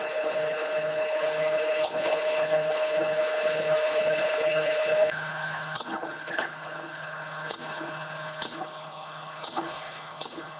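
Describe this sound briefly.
Pneumatic brad nailer firing nails into pine boards.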